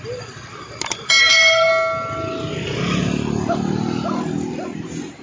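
A metal cooking vessel at a street food stall is struck and rings once with a clear, bell-like tone that fades over about a second and a half. A couple of short clicks come just before it.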